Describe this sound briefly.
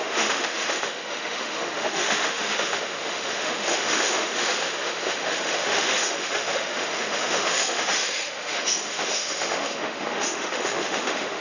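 Freight train cars (covered hoppers, lumber flatcars, boxcars) rolling past at speed: a steady rumble of steel wheels on rail with irregular clickety-clack over the rail joints. There is a faint high wheel squeal at times.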